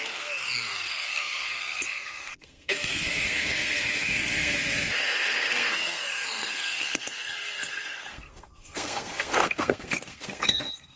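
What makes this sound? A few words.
chop saw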